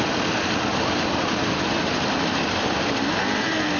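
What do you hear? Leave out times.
A large crowd of two-stroke mopeds idling and revving together, making a dense, steady engine buzz. Single engines can be heard now and then rising and falling in pitch as they rev.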